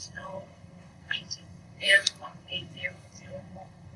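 A person speaking softly in short phrases, close to a whisper, over faint room hum.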